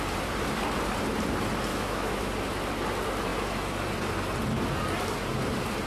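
A steady, even hiss like falling rain.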